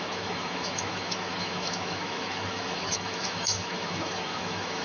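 A few small, sharp clicks of a metal snap swivel and foam fishing float being handled and fitted together by hand, the loudest about three seconds in, over a faint steady low hum.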